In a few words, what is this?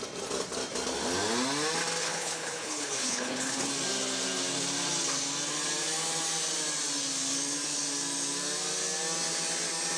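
chainsaw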